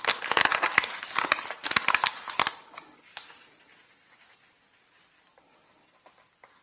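Dry breadcrumb breading mix being poured and worked into a dish: a dense rustling crackle for about the first three seconds, fading away by about four seconds in.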